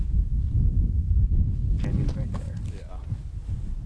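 Wind buffeting the microphone, a heavy continuous low rumble, with a brief indistinct voice about two seconds in.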